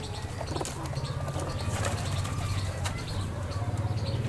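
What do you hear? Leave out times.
Domestic pigeons bathing in a tub of water, beating their wings and splashing in several short bursts.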